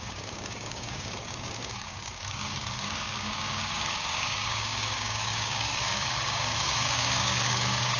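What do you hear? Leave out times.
Monster truck engines running as the trucks drive around a dirt track.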